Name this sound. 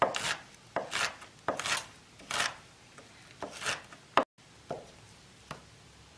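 knife chopping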